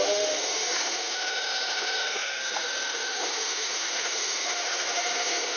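Handheld pen-style rotary grinder running at high speed, its bit grinding the inside of an aluminium port on a Yamaha NMAX cylinder head to enlarge it for a 63 mm bore. A steady whine mixes with a rasping grind, and the pitch sags briefly just after the start as the bit bites.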